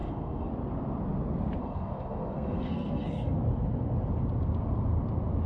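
Steady low rumble of wind on the microphone, with a spinning reel rasping briefly twice, near the start and about two and a half seconds in, while a red drum is played on a bent rod.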